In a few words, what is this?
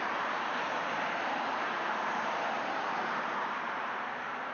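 jet engine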